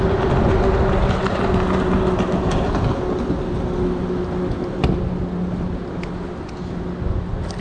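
Wind buffeting the microphone over open water, with the steady hum of a passing motorboat's engine and a few faint clicks. The wind gets louder near the end.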